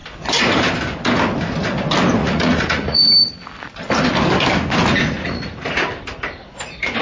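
Steel-clad sliding barn door being slid shut along its track in two long pushes, with a few smaller knocks near the end.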